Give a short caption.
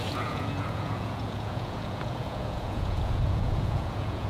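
A golf ball struck off the fairway with a pitching wedge.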